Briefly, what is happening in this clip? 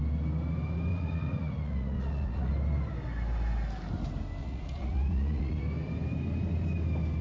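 SD300 wheel loader's diesel engine working under load: it runs steadily.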